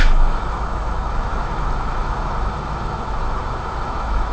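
Butane jet-flame lighter clicked alight, its flame hissing steadily for about four and a half seconds as it singes the cut end of nylon paracord, then snapped off.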